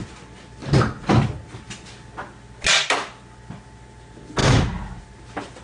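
A few knocks and thuds, and a sharp metallic click about three seconds in: the newly installed hood latch of a Mercedes-Benz W163 ML500 springing open as the hood release lever in the cabin is pulled.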